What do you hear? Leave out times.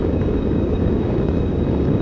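Steady rush of wind and propeller noise from the Synchronus Goat electric ultralight in powered flight, heard from a camera on its wing, with a faint steady high whine above it.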